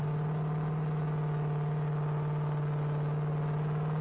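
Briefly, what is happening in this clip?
Chrysler 300's engine and spinning rear tyre in a burnout: the engine holds one steady high note.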